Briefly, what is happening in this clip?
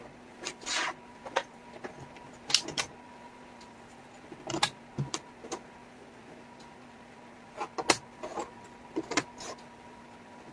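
Wooden jigsaw puzzle pieces tapping and sliding on a table as they are picked up and fitted together: irregular clicks and short scrapes, over a faint steady hum.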